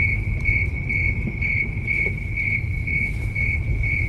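A high, even chirp repeating about twice a second, over a steady low car-cabin rumble.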